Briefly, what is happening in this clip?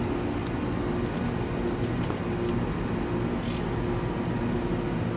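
Steady mechanical hum with a few faint, short clicks.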